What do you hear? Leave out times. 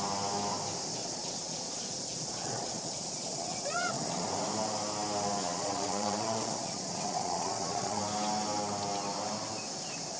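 Outdoor insect chorus.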